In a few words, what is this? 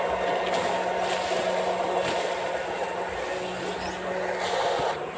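inverter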